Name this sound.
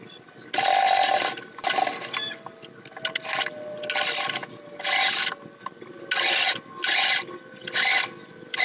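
sewing machine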